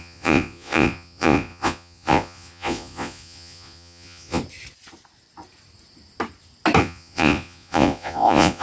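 Repeated blows of a woodworking tool cutting into timber, about two a second, in two runs with a short pause between, over a faint steady high insect buzz.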